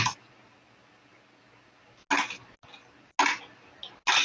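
A few faint, short computer mouse clicks, about two and three and a half seconds in, with near silence between them, and a soft hissing noise near the end.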